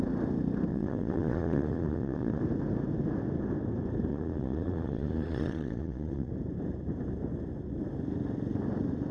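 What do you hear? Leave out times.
Honda XR 150's single-cylinder four-stroke engine running as the motorcycle is ridden along a road.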